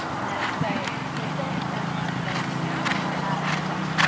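Horse cantering on grass, its hoofbeats coming as faint, irregular knocks, with people talking in the background.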